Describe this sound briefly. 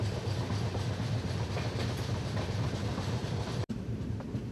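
Double-decker express train running along the track: a steady rumble of the wheels and coach.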